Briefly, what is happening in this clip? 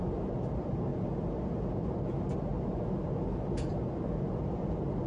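Steady cabin noise inside a Korean Air Boeing 777-300ER in descent: an even, low rush of airflow and engine sound. A few faint clicks are heard over it.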